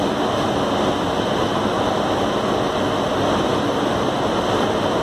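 Steady rushing noise of a moving passenger train, even throughout with no distinct knocks or tones.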